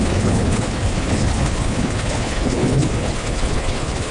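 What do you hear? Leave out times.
Steady rain with rolling thunder.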